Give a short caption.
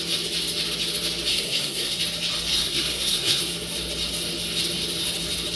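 A steady low hum with hiss, and a few soft clicks of a small knife slicing a tomato held in the hand.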